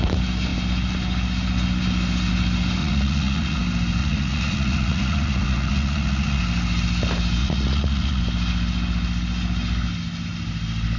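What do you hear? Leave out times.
John Deere 2250 tractor's three-cylinder diesel running steadily under load as it powers a rotary mower cutting alfalfa, fading as the tractor moves away.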